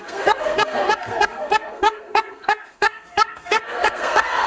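A man laughing in a long run of short, evenly spaced bursts, about three or four a second.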